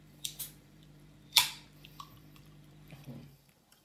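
Aluminium drink can opened by its pull tab: two small clicks, then a sharp pop with a short hiss about one and a half seconds in.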